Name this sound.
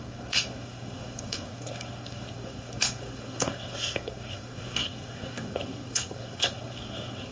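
seafood shell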